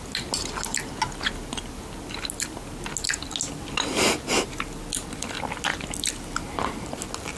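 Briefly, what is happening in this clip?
Close-miked eating: biting into and chewing an open sandwich of bread topped with red caviar, a continual run of small sharp wet clicks and smacks.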